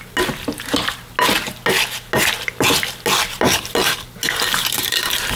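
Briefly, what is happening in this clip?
Chopped plums and sugar being stirred together in a glass mixing bowl: a steady run of irregular clinks and knocks against the glass.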